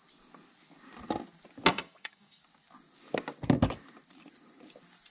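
Steady high-pitched chorus of insects, with a few scattered knocks and thuds about a second in and again about three seconds in.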